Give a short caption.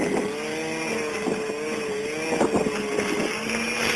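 Stihl FS 400 two-stroke brush cutter running at full throttle while cutting tall, thick grass.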